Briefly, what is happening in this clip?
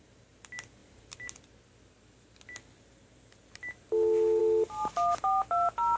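Panasonic cordless phone handset: faint key-press beeps as a number is keyed in.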